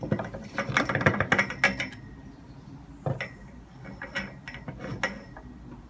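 A cat's paw and claws clicking, knocking and scraping against a pole where it passes through a hole in a wooden table. A quick flurry of clicks lasts about a second and a half, then single clicks come every second or so.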